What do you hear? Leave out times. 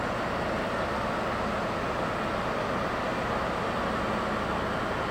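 Trains running in a railway station.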